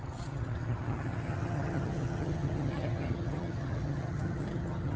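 A road vehicle passing: a low engine rumble that grows to its loudest about one and a half seconds in, then slowly fades.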